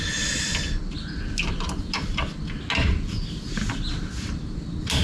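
Small clicks and taps of wire spade connectors being handled and pushed onto the terminals of a treadmill's replacement circuit breaker, with a louder click about three seconds in and a sharper one near the end.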